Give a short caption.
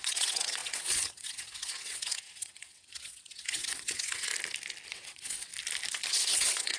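Clear slime packed with small green bead-like balls being squeezed, folded and stretched by hand, giving a continuous run of wet crackles and tiny pops as the beads and air pockets squish together.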